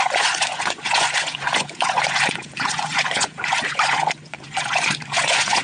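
Muddy water sloshing and splashing in a plastic bucket as a hand scrubs a toy truck clean in it, in irregular bursts.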